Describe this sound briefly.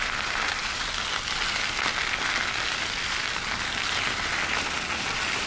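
Tyres of a BTWIN Riverside 120 hybrid bike rolling on a tarmac path: a steady, fairly quiet hiss with a few sharp clicks.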